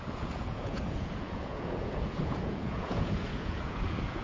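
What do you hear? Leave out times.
Wind buffeting the microphone over small Baltic Sea waves washing onto the shore. A few short clicks stand out now and then.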